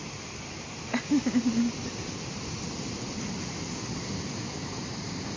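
Steady rush of ocean surf on a sandy beach, with a short click and a brief wordless voice sound about half a second in.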